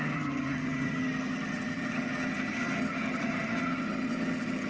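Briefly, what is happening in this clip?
Triumph Street Triple R's 675 cc inline-three engine heard onboard at track speed, its pitch climbing under hard acceleration and dropping as the rider rolls off and brakes for corners, several times over.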